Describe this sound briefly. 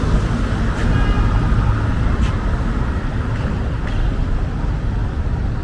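City street traffic: motor vehicles running and passing.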